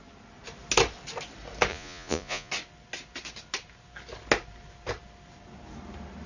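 A cat digging hard at the bottom of a closed wooden door, her claws scratching and knocking in irregular strokes, the loudest about half a second in, then stopping about five seconds in. She is trying to dig her way out under the door.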